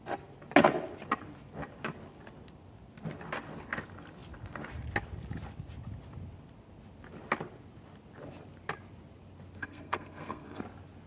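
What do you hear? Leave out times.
Skateboard knocking and clacking on asphalt during freestyle tricks: a string of sharp, irregular knocks as the deck and wheels are flipped and landed.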